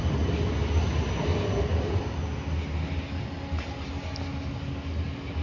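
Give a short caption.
A GVB Amsterdam tram running slowly past close by on its rails.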